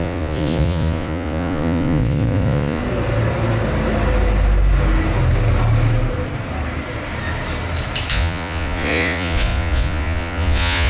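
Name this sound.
mechanical rumble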